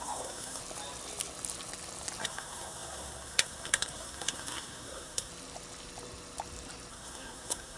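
A pot of chicken noodle soup boiling on a stovetop, its bubbles bursting in scattered sharp pops over a low bubbling noise, with a faint steady hum underneath.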